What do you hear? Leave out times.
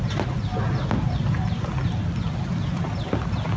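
About six sharp, separate taps or ticks at irregular spacing.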